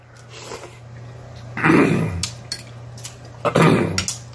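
Close-miked chewing of a mouthful of extra-spicy instant noodles, with a metal fork clicking against the bowl. About two seconds in and again near the end come two short throaty splutters as the spicy noodles catch in the throat.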